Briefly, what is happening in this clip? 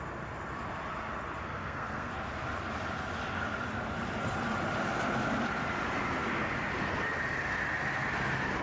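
Highway traffic noise as large intercity coaches and cars drive past at speed: a dense rush of tyres and engines.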